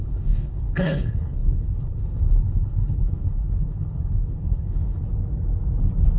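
Steady low road and engine rumble of a moving car, heard from inside the cabin. About a second in comes one brief voice-like sound that falls in pitch.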